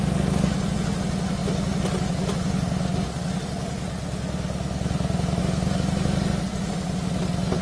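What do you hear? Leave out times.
Harley-Davidson touring motorcycle's V-twin engine running at low road speed.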